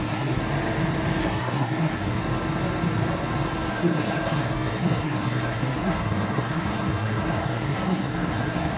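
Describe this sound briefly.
Okuma Multus mill-turn machine milling the helical flights of a metal screw with an end mill while the C axis turns the part: steady cutting and spindle noise with a constant low hum.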